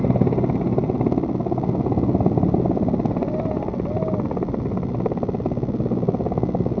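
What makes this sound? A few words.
helicopter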